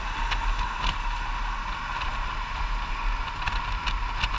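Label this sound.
motorcycle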